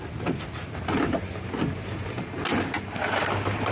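Scattered light plastic clicks and knocks as an E36 BMW radiator is worked free of its mounts and lifted out of the engine bay by hand, with one sharper knock nearly three seconds in.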